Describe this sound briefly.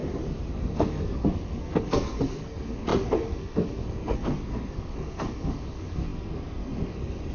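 Train running on the track: a steady rumble with the wheels clattering over rail joints in irregular clicks.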